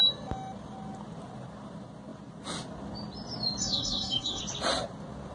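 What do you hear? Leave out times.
DJI Mavic Pro powering up.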